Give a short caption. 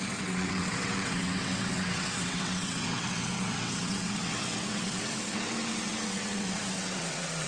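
Hot farm pulling tractor's turbocharged diesel engine running wide open under load.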